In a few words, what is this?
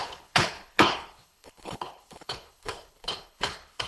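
hatchet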